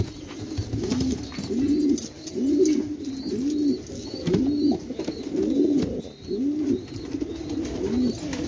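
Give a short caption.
Several domestic pigeons cooing continuously, their low, rolling coos overlapping one after another.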